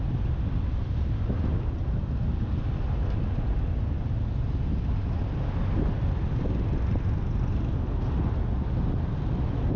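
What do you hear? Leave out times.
Steady rush of wind on the microphone over the rumble of road traffic, riding in the open among slow-moving cars and motorbikes.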